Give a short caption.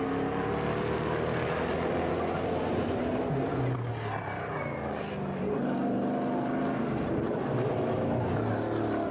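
NASCAR Euro Series stock cars' V8 engines running as the cars go past, several engines overlapping with their pitch rising and falling.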